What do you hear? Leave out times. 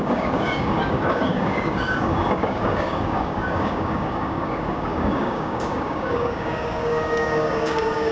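Interior sound of the JR East E233-series motor car MOHA E233-9 running on rails, with a dense rolling rumble and wheel clicks.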